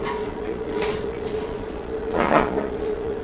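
Steady hum of a Juki industrial sewing machine's motor left running, with short knocks and rustles of handling over it, the loudest about two seconds in.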